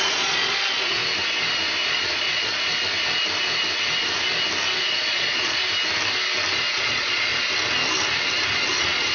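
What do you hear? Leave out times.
Electric hand mixer running steadily, its beaters churning through brownie batter, with a constant motor whine.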